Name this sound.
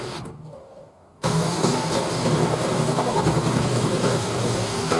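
drill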